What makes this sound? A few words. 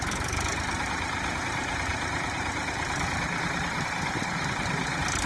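tractor engine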